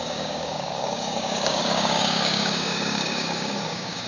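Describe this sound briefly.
A motor scooter's engine running as it rides through a cone course on wet pavement, with tyre hiss from the wet surface.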